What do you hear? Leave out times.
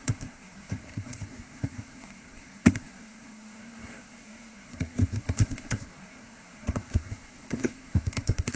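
Typing on a computer keyboard, key clicks coming in bursts with short pauses between them, over a low steady hum.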